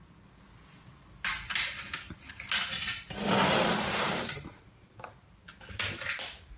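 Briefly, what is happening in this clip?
Cat toys knocked about in play: a small bell on a feather wand toy jingling and a ball knocking in a plywood ball-track toy.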